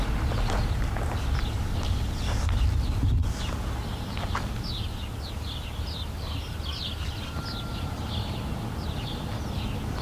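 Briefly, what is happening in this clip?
Footsteps of someone walking over grass and dirt, with wind gusting on the microphone in a deep rumble and several heavy thumps.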